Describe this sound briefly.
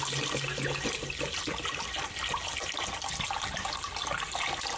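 Water from a kitchen faucet pouring in a steady stream into a stainless steel stockpot, splashing as the pot fills.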